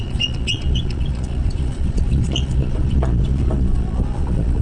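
Sharp metallic clicks and clinks from a weight-distribution hitch's spring bar and chain as the bar is worked loose, quickly at about three a second near the start, then scattered, with a thump about three seconds in. A steady low engine rumble runs underneath.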